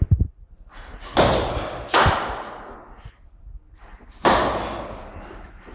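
Baseball bat cracking against balls, with a long echo from a large room. There are three sharp hits: about one and a half seconds in, just after two seconds, and about four and a half seconds in. A few dull low thumps come at the very start.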